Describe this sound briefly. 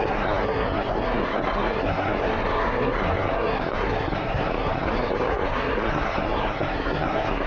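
Steady rain falling on wet paving.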